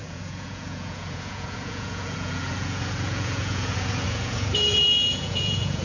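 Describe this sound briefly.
Steady low rumble of motor vehicles going by.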